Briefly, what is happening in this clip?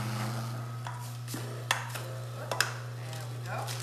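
Champion Juicer's electric motor running with a steady low hum while frozen bananas are pushed through it to make banana ice cream.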